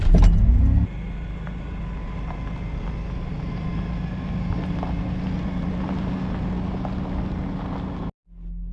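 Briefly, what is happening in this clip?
Chevrolet Astro van engine starting on the key.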